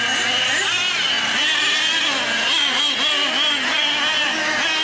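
Several nitro RC monster trucks' small two-stroke glow engines racing together, their high whine rising and falling over and over as they rev and ease off.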